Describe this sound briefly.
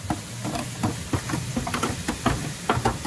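Diced bell peppers tipped from a tray into a large stainless stockpot of hot olive oil with onions and garlic.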